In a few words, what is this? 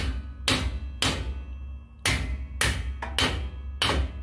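hammer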